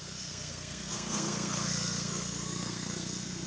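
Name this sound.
vehicle engine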